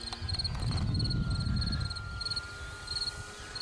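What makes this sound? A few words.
cricket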